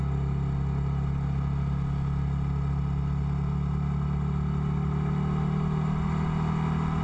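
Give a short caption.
Ducati Multistrada motorcycle engine under way, heard from a camera mounted on the bike.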